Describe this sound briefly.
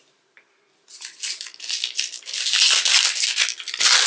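Trading-card pack wrapper crinkling and tearing as gloved hands rip it open.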